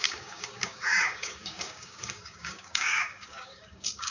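Hands rubbing and scraping a raw fish on a steel plate to clean off scales and slime, with scattered wet clicks. Two harsh crow caws, about a second and about three seconds in, are the loudest sounds.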